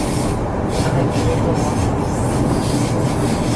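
Tokyu Oimachi Line electric commuter train running at speed, heard from inside the carriage: a steady low rumble of wheels on the rails, with a hiss that comes and goes.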